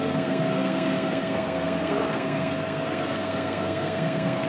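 Steady mechanical hum of room background noise, with one constant tone held throughout.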